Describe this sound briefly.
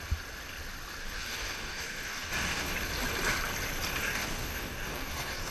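Fast river current rushing and splashing around a whitewater kayak, with short splashes of paddle strokes now and then.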